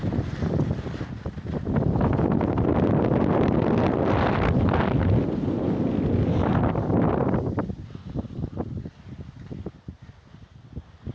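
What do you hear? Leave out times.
Wind buffeting the microphone of a camera carried at skiing speed. It comes in long, loud swells.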